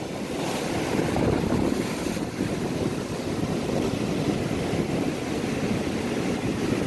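Sea surf breaking and washing over rocks: a steady rushing noise, with wind buffeting the microphone.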